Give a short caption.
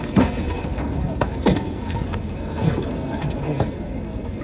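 Ambient sound aboard a boat on open water: a steady low rumble of wind and water, broken by a few sharp knocks.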